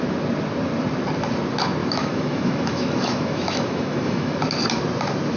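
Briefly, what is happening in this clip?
Scattered light clicks and knocks of a plastic floor-drain odour-seal trap being handled and set against a tabletop, over a steady background hum.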